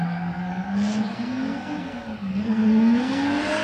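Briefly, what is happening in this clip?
Drift car's engine revving up and down as it slides sideways through the corners, its pitch rising and falling again and again.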